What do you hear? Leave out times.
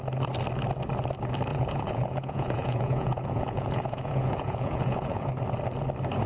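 A Haibike XDURO AllMtn 2.0 electric mountain bike riding fast over a rough dirt and gravel track, heard through a camera mounted on its handlebar. The tyres on the ground and the shaking bars make a loud, steady rumble and rattle.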